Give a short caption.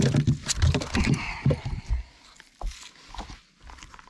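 Redfish flopping on a boat's carpeted deck.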